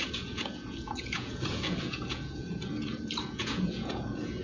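Close-up chewing of soft braised pork leg, with irregular wet smacking clicks from the mouth.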